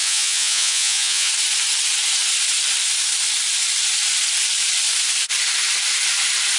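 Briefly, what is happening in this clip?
Pork ribs frying in oil in a pan.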